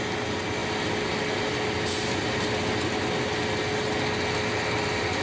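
Steady running of the machinery that loads peanut hulls from a rail car into a trailer: an engine and an inclined belt conveyor. A steady hum runs under the noise and fades out a little past halfway.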